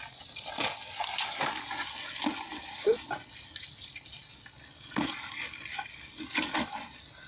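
Scattered sharp clicks and knocks, about ten over several seconds, as live rice-field crabs are picked out of a trap hole and dropped into a plastic bucket of crabs, their shells clattering against each other and the bucket.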